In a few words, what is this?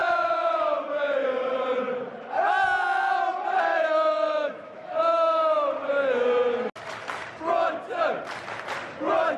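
crowd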